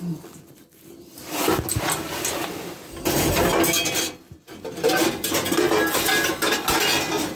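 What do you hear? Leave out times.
Metal cooking pots clanking and clattering against each other as they are handled.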